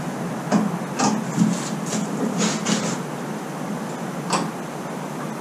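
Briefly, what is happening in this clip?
Scattered light clicks and knocks of clamps being set and tightened along the edge of a wooden boat hull.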